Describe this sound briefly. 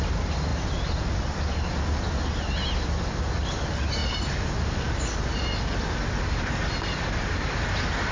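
Outdoor ambience with a steady low rumble and scattered faint short bird chirps.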